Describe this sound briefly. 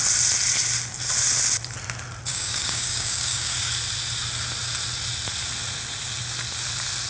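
A New York strip steak sizzling in hot fat in a stainless steel skillet as its edge is held down with tongs to sear.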